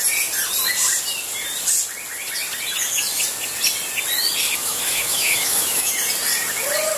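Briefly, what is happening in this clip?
Many caged white-rumped shamas (murai batu) singing against each other at once: a dense, unbroken tangle of overlapping whistles, trills and chirps.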